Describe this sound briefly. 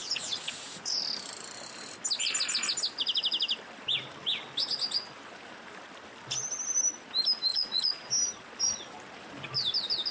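Chestnut-capped blackbirds singing: repeated bursts of rapid, short, high notes in quick trains, with brief pauses between phrases, over a faint steady hiss.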